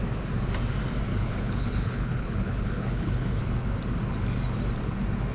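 A steady low hum and rumble of background noise, with a couple of faint short clicks about half a second in and near the end.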